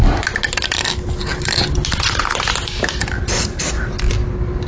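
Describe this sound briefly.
Clicks and knocks of spray-paint cans being handled on a wooden workbench.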